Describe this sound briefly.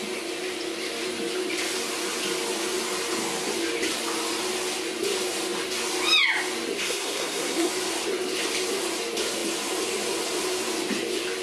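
Bathroom sink tap running steadily as a young kitten is rinsed under it.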